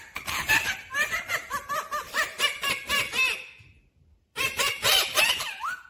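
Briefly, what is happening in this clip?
Indian ringneck parakeet chattering in rapid runs of short, rising and falling calls.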